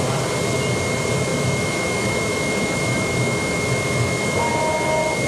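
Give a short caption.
AOKE DCH-series CNC flatbed cardboard cutter running as its tool head cuts 2 mm E-flute corrugated sheet: a steady rushing machine noise with a constant thin high whine.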